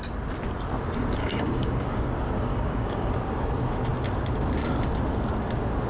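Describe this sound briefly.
Light, scattered clicks and taps of wires and small tools being handled over a TV's open metal chassis, above a steady low rushing background noise.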